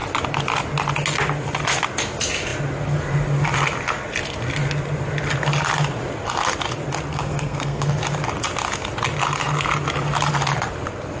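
Hard plastic toy pieces clicking and clattering as they are handled: a plastic fries holder and its plastic fries knocking together in quick, irregular taps. A low hum comes and goes in regular pulses underneath.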